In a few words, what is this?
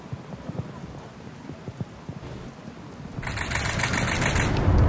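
camera shutter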